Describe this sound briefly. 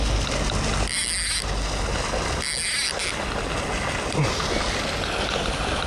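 Baitcasting reel whirring in four short bursts while under load from a hooked Chao Phraya catfish, over a steady wind rumble on the microphone.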